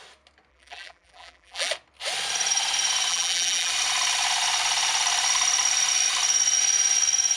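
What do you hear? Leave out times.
Cordless drill with a 9 mm bit cutting a countersink for a 209 shotgun primer into the head of a cartridge case held in a vise. It starts with a few short trigger blips.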